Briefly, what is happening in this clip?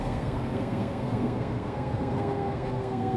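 Fukuoka City Subway 2000 series train running through the tunnel, heard from inside the car: a steady rumble of wheels on rails.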